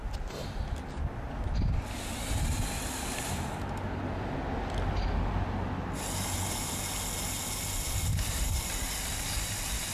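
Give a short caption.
Small electric motors and gearing of a Lego Technic model crane truck whirring steadily as the crane boom raises and telescopes out, with a short run first.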